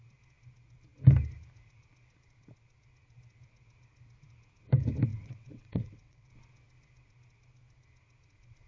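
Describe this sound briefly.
Barn owl shifting about on the floor of a wooden nest box.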